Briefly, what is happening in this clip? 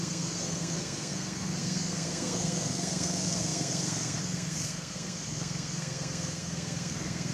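An engine runs steadily with a low, even hum that does not rise or fall in pitch, under a steady high hiss.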